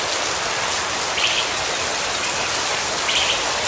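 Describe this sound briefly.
Steady rain falling, an even hiss.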